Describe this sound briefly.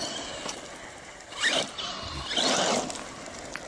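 Arrma Typhon 3S RC buggy's brushless electric motor whining, rising and falling in pitch as the throttle is worked.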